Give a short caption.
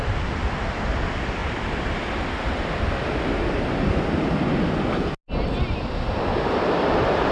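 Ocean surf washing steadily onto the beach, with wind buffeting the microphone.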